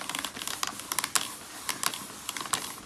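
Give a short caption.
Soft, irregular small clicks and taps as hands handle rubber-stamping supplies: ink pad, stamp and card.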